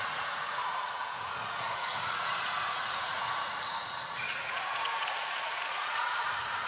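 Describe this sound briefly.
Basketball game in play: the ball bouncing on the court amid many overlapping voices of players and spectators calling and shouting, steadily throughout.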